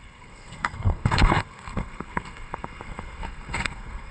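Knocks and rattles of a camera being handled and bumped: a sharp knock just under a second in, a cluster of bumps around one and a half seconds in, and another knock near the end, with faint ticking and low background noise between.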